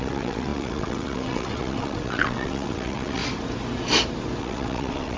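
Water at a rolling boil in a stainless saucepan, a steady bubbling hiss, with a few light clicks from the plastic-lidded egg cups being handled; the loudest click comes about four seconds in.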